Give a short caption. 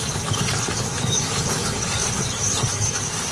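Irregular footfalls and rustling of ostriches walking through grass, a scatter of short soft knocks over a steady outdoor hiss.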